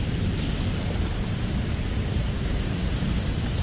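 Steady rush of turbulent water released through a dam spillway, churning fast downstream, heaviest in the low end.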